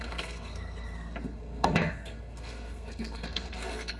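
Kitchen handling noise as drink cups are handled: faint clatter with one sharp knock about two seconds in, over a steady low hum.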